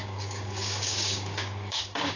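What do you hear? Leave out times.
Metal kitchen tongs clicking and clattering against a plastic mixing bowl and plate as cut vegetables are picked up and tossed: a string of irregular sharp clicks.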